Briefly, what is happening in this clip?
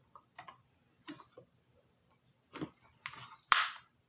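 Scattered small sharp clicks and light rustling from hands handling small plastic and metal parts.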